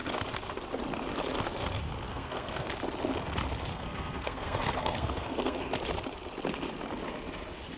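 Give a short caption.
Mountain bike tyres rolling fast over dry fallen leaves and dirt: a dense crackling rush dotted with quick rattles and knocks from the bike over the rough trail.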